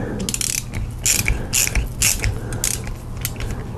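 Ratcheting screwdriver clicking in about five short bursts, roughly one every half second, as it is turned back and forth to back out a folding knife's pivot screw.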